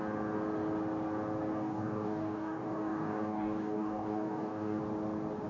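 Loud, steady, horn-like hum from the sky, a drone of several tones held at once without a break.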